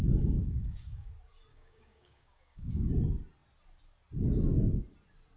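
Computer mouse clicks, several faint short clicks scattered through, with three low muffled rumbles of about a second each that are the loudest sounds.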